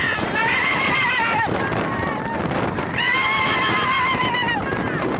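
Two long, high, wavering cries, the first about half a second in and the second near the middle, over the steady noise of motorcycles and a horse cart racing alongside, with wind on the microphone.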